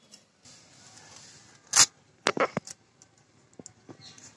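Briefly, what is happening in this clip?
Fish being scaled on a boti, a curved blade on a stand.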